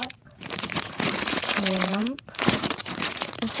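Plastic toy wrapping crinkling steadily in the hands as small wooden dollhouse pieces are unwrapped, a dense run of fine crackles.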